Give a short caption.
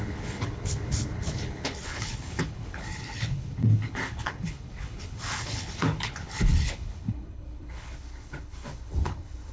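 Several knocks and clatters of objects being handled.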